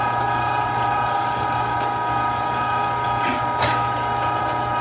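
A 1 HP Carnivore electric meat grinder running under load, grinding raw meat, with a steady motor hum and whine. A single short knock sounds about four seconds in.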